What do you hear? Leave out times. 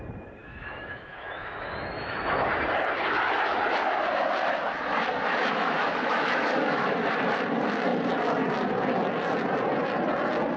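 Mitsubishi F-2's single F110 turbofan.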